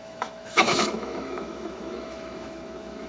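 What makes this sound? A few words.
spinning top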